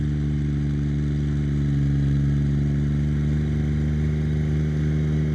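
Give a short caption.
Kubota BX subcompact tractor's three-cylinder diesel engine running steadily under load, driving a rear PTO rotary tiller through the soil.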